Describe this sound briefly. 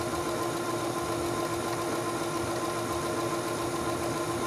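Singer Stylist 7258 computerized sewing machine running at a steady speed, sewing a decorative star stitch: an even mechanical whir.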